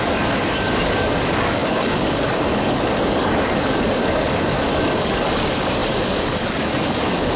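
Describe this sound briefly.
Triple Crown RoadRailer train rolling past at a steady speed: the trailers ride on rail bogies, and their steel wheels on the rail make a continuous loud rumble with clickety-clack, unchanged throughout.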